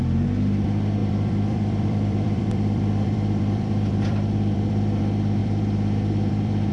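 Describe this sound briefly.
Kubota BX23S compact tractor's three-cylinder diesel engine started: the starter cranks briefly.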